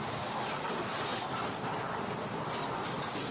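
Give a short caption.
Railroad cars rolling past on the track, their wheels clicking steadily over the rail joints.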